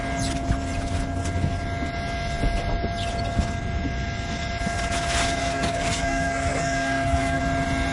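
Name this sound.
machine hum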